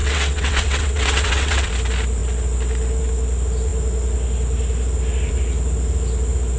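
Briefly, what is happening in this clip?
Forest insects chirring steadily, a continuous high buzz over a steady low hum.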